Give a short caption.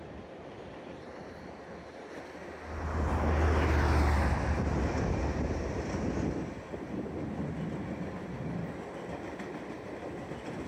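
Union Pacific passenger cars rolling past on curved track, a steady rumble of steel wheels on rail.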